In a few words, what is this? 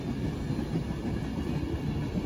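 train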